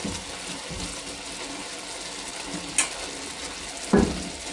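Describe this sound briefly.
Shrimp frying in butter in a pan, a faint steady sizzle, while a spatula stirs a pot of cream sauce. A few light knocks come from the stirring.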